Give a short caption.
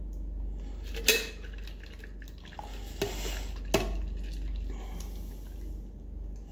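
A shaken cocktail strained from a stainless-steel shaker through a spring strainer: scattered metallic clinks and knocks of ice against the tin and strainer, over a faint trickle of the pour.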